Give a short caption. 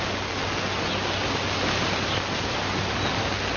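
Food sizzling in a pan over a campfire, a steady hiss that slowly grows louder, with a steady low hum under it.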